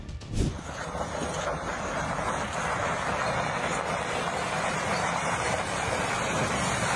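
A sharp thump about half a second in, then the steady rushing road and wind noise of a moving vehicle.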